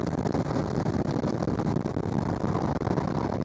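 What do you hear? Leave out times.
Steady running noise of an Intercity 125 train moving along the line, mixed with a rush of wind on the microphone held out of the train's window.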